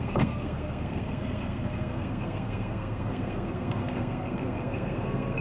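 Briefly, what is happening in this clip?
Scania R420 truck's diesel engine idling steadily, heard from inside the cab.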